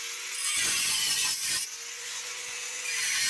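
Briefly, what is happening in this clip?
Angle grinder with a thin cutting disc cutting through a steel plate held in a vise, in two passes.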